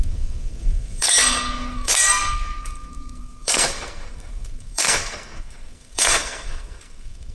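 Six shots from a Walther PPK/S .22 LR pistol fitted with an Odin Works Nav 22 suppressor, roughly a second apart, each a sharp crack followed by a ringing metallic clang from the target being hit.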